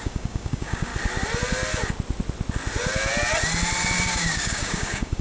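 Cordless drill driving wood screws into a wooden door frame in two runs, the second longer, the motor's pitch rising and then dropping off in each.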